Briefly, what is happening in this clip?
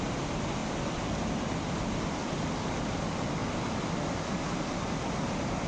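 Steady rush of falling or fast-flowing water, an even noise that holds unchanged throughout.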